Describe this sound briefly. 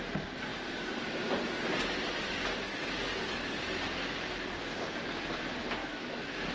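Lifted Jeep on 37-inch tyres driving slowly: engine running steadily and tyres crunching over rocky ground.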